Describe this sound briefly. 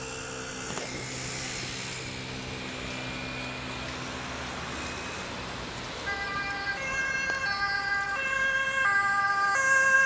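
Dutch ambulance on an urgent call sounding its two-tone siren, which switches back and forth between two pitches.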